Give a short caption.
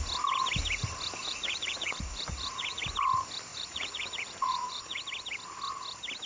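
Nature-ambience soundtrack of repeating animal calls.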